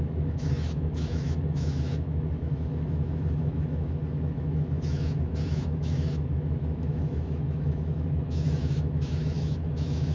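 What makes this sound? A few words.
spray can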